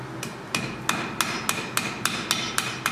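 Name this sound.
blacksmith hammering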